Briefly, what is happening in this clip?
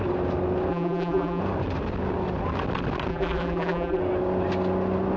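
Nissan Skyline rally car engine heard from inside the cabin under hard acceleration. It rises in pitch through each gear and drops back at each shift, several times over. Steady tyre and gravel noise with short clattering clicks runs underneath.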